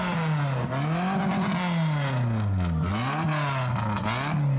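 Car engine being revved over and over, its pitch sweeping up and down about once a second, the blips getting shorter and quicker near the end.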